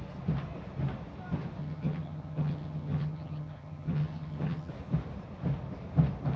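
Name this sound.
drum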